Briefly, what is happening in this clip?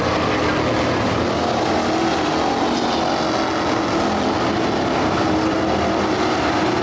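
A pack of dirt-track race cars running at speed around the oval, many engines overlapping in a steady, loud drone whose pitch rises and falls as cars go through the turns and down the straights.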